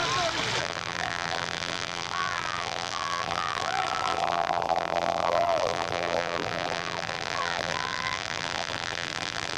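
Demolition derby car engines running in the arena, under a crowd of many voices shouting and yelling, loudest in the middle.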